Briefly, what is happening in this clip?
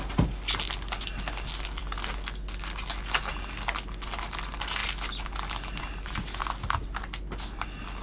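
Foil trading-card packs being handled.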